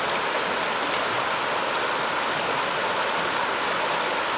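Shallow mountain stream rushing over rocks and gravel: a steady, even rush of water.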